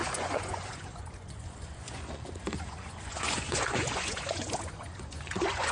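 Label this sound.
fish splashing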